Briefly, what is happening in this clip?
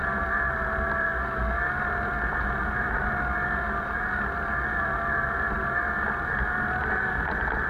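Bicycle ride uphill, heard from a camera mounted on the bike.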